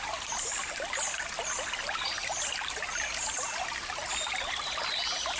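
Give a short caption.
Steady trickling, running water, with short high chirps scattered over it throughout.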